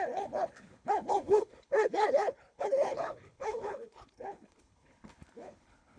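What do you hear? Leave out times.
A dog barking over and over.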